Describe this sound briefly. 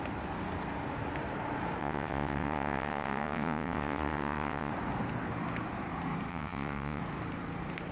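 City street traffic.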